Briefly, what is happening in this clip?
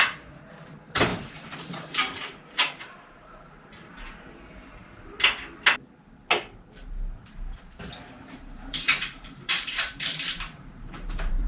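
Bicycle repair work: tools and metal bike parts being handled, giving an irregular run of sharp clicks, knocks and clatters.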